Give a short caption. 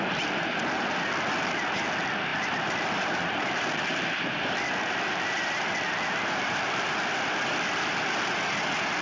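Steady rushing outdoor background noise picked up by the nest camera's microphone, with a few faint high chirps.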